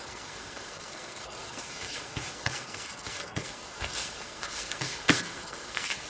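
Soft paper handling on a tabletop: light rustles and taps as a hand presses and smooths a freshly glued paper panel onto card stock, starting about two seconds in, with one sharper knock near the end.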